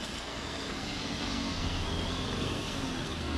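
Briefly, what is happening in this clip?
A vehicle approaching.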